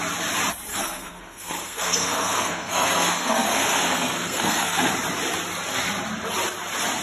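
Pool water splashing and lapping as a man swims, with a brief lull about a second in.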